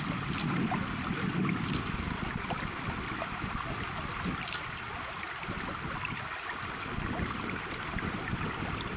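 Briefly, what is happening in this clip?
Steady rush of river current running over a shallow gravel riffle.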